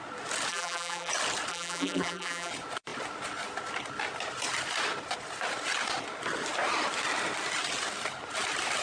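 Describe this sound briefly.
Plastic zip bags and foam packing wrap rustling and crinkling as they are handled and unwrapped, in irregular crackly bursts with a few very brief drop-outs.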